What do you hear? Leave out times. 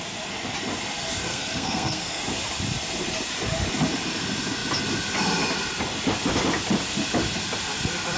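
GWR 4575 class prairie tank locomotive 5526 hissing steam steadily at the platform.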